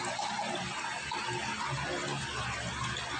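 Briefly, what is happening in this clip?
Water poured from a plastic pitcher into a glass tumbler, a faint steady trickle.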